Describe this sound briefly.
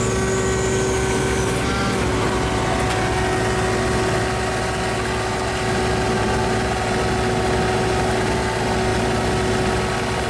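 Kubota U-30 mini excavator running steadily with a whine from its hydraulics as it drives on its rubber tracks. The pitch of the whine shifts briefly a few times as the load changes.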